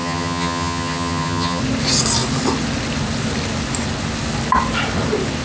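Food sizzling on a tabletop griddle over a steady low hum, with small eating and tableware noises: a brief louder hiss about two seconds in and one sharp clink of tableware just before five seconds.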